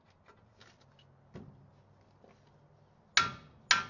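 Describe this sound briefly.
Steel wrench working a bolt on the front suspension.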